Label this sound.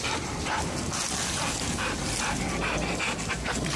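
dog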